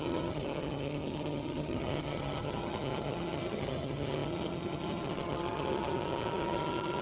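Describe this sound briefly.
Sport motorcycle engine heard onboard, accelerating hard: the revs climb with a drop at each upshift.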